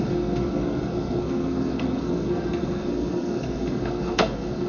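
Steady background hum with a faint held tone, and two light taps near the end.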